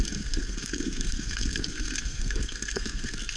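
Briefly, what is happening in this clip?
Underwater ambience on a coral reef.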